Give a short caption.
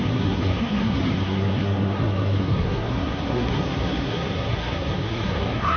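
Splash-pad fountain jets spraying and splashing steadily, with water noise throughout.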